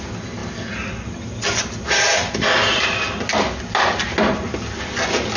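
Latex balloons being handled and worked by hand: a run of rubber rubbing and squeaking with several sharp snaps, beginning about one and a half seconds in.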